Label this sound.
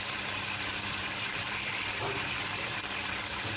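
sizzling curry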